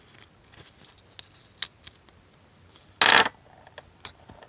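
A UST keychain whistle's small metal screw-top container being unscrewed, with a few faint clicks, then one short, bright metallic clink about three seconds in as the container comes apart.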